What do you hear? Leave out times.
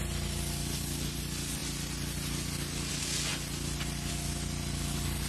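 Petrol pressure washer's 223 cc engine running.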